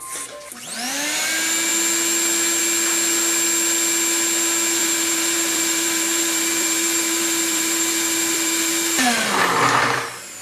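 Canister vacuum cleaner switched on, its motor whine rising to a steady pitch and running evenly. About nine seconds in it is switched off, and the whine falls as it winds down, with a brief rush of noise.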